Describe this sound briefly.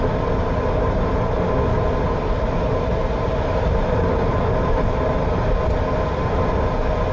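Car driving on a rain-wet road: a steady rumble of engine and tyres.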